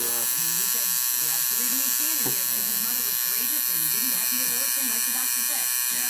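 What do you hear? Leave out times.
Tattoo machine buzzing steadily as its needle works ink into the skin of the chest.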